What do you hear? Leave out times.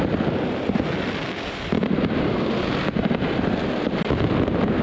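Fireworks going off in a dense, continuous barrage of bangs and crackling.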